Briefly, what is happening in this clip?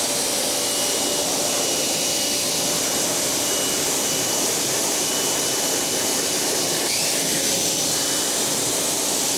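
Pressure washer spraying a car wheel through a bent wand.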